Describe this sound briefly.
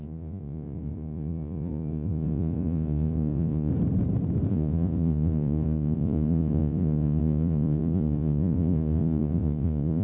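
Jet airliner's engines spooling up to takeoff power, heard inside the cabin.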